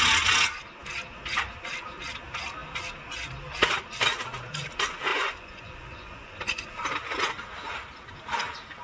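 Ratchet wrench clicking in irregular bursts as a bolt on a car's front suspension is turned by hand. A loud rushing noise lasts for the first moment before the clicking.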